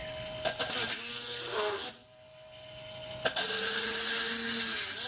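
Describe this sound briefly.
Geared 220V 72W micro electric drill with a 3/16-inch bit drilling into hard steel plate in two bursts.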